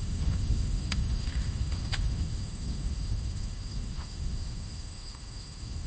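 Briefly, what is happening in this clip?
Insects calling steadily, a high continuous buzz over a lower, rapidly pulsing trill.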